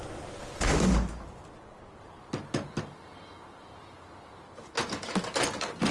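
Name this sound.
door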